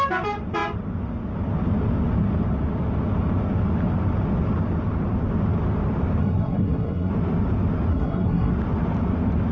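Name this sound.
bus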